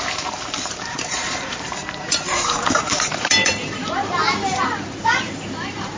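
A metal spatula stirring and scraping through a thin curry in a metal kadai, with a cluster of sharp clinks of spatula on pan about two to three and a half seconds in.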